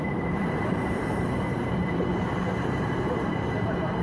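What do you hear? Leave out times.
London Overground Class 378 electric train running into the platform.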